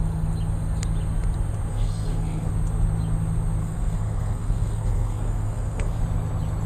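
A steady low hum or rumble, with a faint thin high whine over it and a few light clicks.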